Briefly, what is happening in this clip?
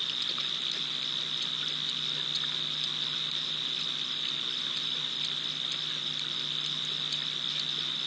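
Night insect chorus, crickets or similar, keeping up a steady high-pitched trill, with scattered faint ticks over it.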